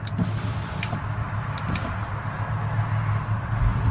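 Audi Q7's 3.0-litre supercharged V6 idling steadily after startup, heard from inside the cabin as a low hum, with a few faint clicks in the first two seconds.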